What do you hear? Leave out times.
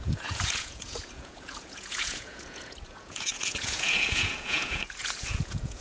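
A metal ice skimmer scooping slush and ice chips out of a freshly drilled ice-fishing hole, in a series of separate wet, sloshing scrapes.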